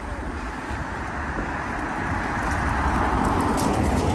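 A car driving past on a road, its tyre and engine noise swelling to a peak about two and a half to three and a half seconds in and then fading.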